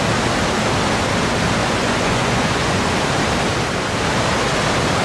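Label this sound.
waterfall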